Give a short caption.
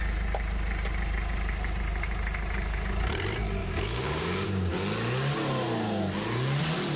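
Turbocharged engine of a modified Datsun 620 pickup starting up.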